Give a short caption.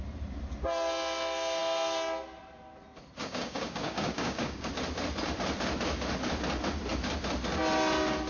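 Diesel freight locomotive horns sounding.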